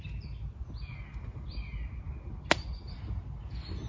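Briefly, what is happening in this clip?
Small woodland birds chirping and calling over and over, over a low steady rumble, with a few sharp pops from a small wood fire.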